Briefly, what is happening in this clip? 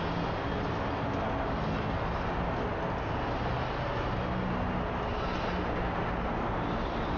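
Steady outdoor urban background noise: a wash of distant traffic with a faint low engine hum.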